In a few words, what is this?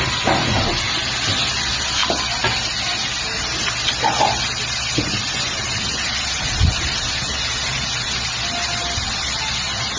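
hiss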